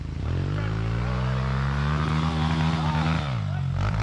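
A youth dirt bike engine approaching under throttle, revving up and holding steady at high revs, then dropping in pitch as the bike passes close by near the end.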